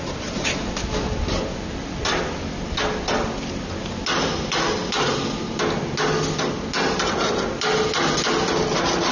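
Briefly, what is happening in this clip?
Steel chipping hammer tapping and scraping slag off a cooled arc-weld bead on a steel plate, many quick strikes.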